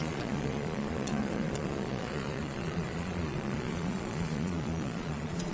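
Steady traffic noise, with a few light metal clicks as a T-handle socket wrench works the bolts of a scooter's crankcase cover. The sharpest click comes just before the end.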